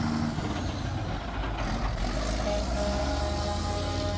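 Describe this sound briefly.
Heavy diesel truck engines pulling away and passing, with a Mack cabover tractor hauling a loaded lowboy trailer.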